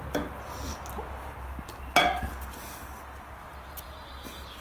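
A stainless steel food bowl on a tile floor clinks as a kitten tussles with a wand toy against it: two light knocks at the start, then one louder clank about two seconds in that rings briefly.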